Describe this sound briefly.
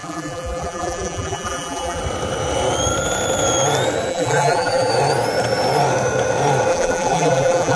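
TenShock 906 six-pole sensorless brushless motor in an RC rock crawler whining as it drives the truck against a foot held on the front bumper: a torque test under stall-like load.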